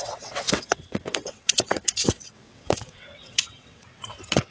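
Soil and fine roots crackling and snapping in short, irregular clicks as a holy basil seedling is pulled by hand out of a lemon tree's root ball, with one louder snap a little past halfway.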